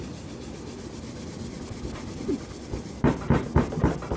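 Hand rubbing carnauba wax onto a Bakelite radio case. It is faint at first, then from about three seconds in it turns to brisk rubbing strokes, about four a second.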